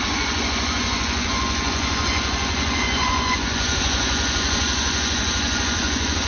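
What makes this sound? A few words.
band saw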